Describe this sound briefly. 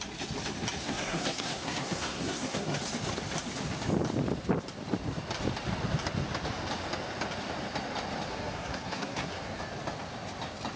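Narrow-gauge Baldwin 4-6-0 tank steam locomotive No. 778 working a train of coaches past.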